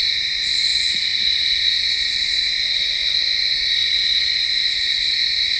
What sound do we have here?
Soundscapes > Nature
Mostly Crickets
Mostly Just Crickets at Night. Recorded with a ZOOM H6 and a Sennheiser MKE 600 Shotgun Microphone. Go Create!!!
Night, Atmosphere, Crickets, Ambience